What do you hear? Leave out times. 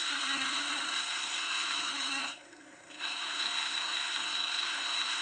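Small wood lathe spinning up.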